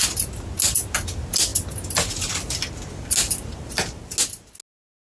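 Small bonsai scissors snipping leaves off a Japanese apricot bonsai during defoliation: a string of short, sharp snips at irregular spacing, about ten in all. The sound cuts off suddenly about four and a half seconds in.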